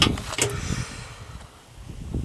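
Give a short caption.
Wind rumbling unevenly on a handheld camera's microphone.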